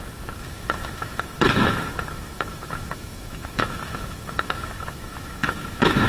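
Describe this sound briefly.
Fireworks going off.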